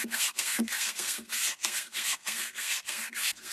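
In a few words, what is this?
scrubbing brush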